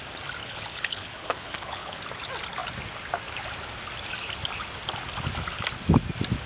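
Water sloshing and dripping as a hand stirs sliced vegetables in a plastic basin and lifts handfuls out, with scattered small splashes. Heavier low thumps come near the end.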